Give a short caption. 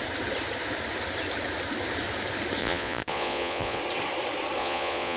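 Running stream water, a steady rush that drops to a quieter level at a few abrupt changes.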